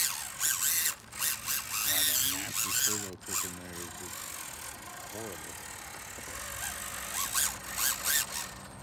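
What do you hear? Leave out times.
Axial SCX24 1/24-scale rock crawlers' small electric motors and geared drivetrains whining in stop-and-go bursts as they climb loose dirt and rock.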